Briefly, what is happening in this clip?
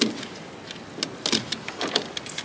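Metal hand tools clinking and knocking as spanners are picked up and handled.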